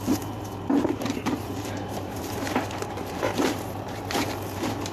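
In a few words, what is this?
tool handling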